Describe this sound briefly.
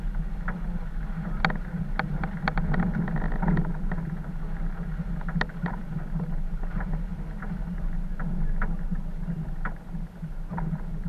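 Off-road 4x4's engine droning steadily at low speed, heard from on board.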